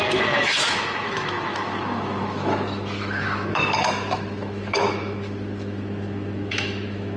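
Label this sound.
milling machine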